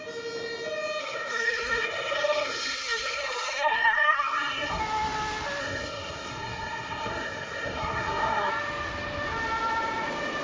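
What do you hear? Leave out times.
German two-tone emergency sirens on fire engines, several sounding at once and out of step, each stepping steadily between a high and a low note.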